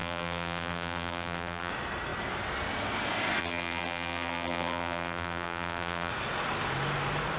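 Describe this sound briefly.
Bus station ambience: bus engines running over a steady traffic rumble, with air brakes hissing several times.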